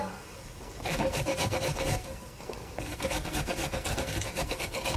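A large carrot being shredded on a metal box grater: a quick run of rasping strokes starting about a second in, a short pause, then a second run.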